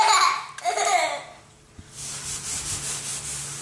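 A baby's voice: two short bursts of laughing babble in the first second and a half, then a faint rubbing rustle.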